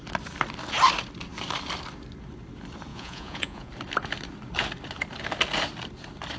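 Plastic crinkling and rustling as a clear plastic zip pouch is handled, with scattered light clicks and a louder crinkle about half a second in.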